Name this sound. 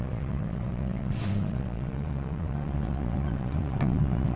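truck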